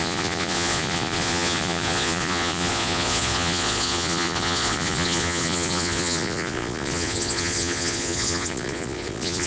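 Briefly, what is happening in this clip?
Water pouring in a steady stream into a pan of browned chicken pieces and potatoes, added to the dry-fried curry to start it simmering.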